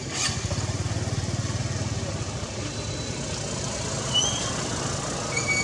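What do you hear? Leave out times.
Steady low rumble of a vehicle engine running.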